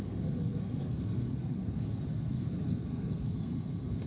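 Steady low rumble of engine and airflow noise inside the cabin of an Airbus A330-300 on final approach.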